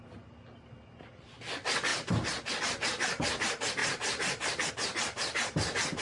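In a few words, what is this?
sandpaper rubbing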